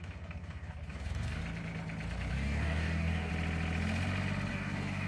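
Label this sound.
tractor engine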